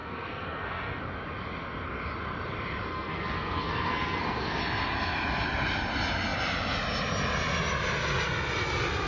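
Twin turbofan engines of a USAF C-32B, a Boeing 757 jet, on landing approach, growing louder as the aircraft closes in. From about halfway through, its whine sweeps lower in pitch as it passes.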